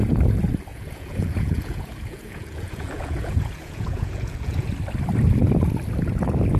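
Gusty wind buffeting the microphone, loud at first, easing after about a second and building again near the end, over small choppy waves lapping.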